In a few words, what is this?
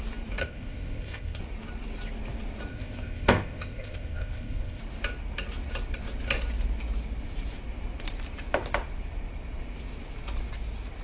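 tape wrapping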